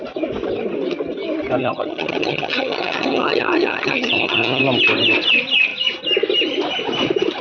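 Domestic pigeons cooing in a loft, several birds overlapping continuously, with a quick run of high ticking chirps about four seconds in.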